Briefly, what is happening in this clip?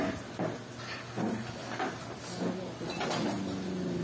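A metal spoon stirs and scrapes thick grated santol in coconut milk inside an aluminium pot, knocking sharply against the pot several times.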